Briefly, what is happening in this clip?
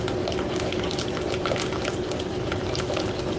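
Liquid sauce stirred quickly in a pot with a spoon: sloshing, with many small ticks of the spoon against the pot's sides, over a faint steady hum.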